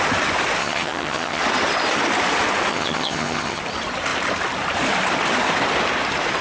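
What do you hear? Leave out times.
Small waves washing and lapping over shallow water against a rocky shore, swelling and easing.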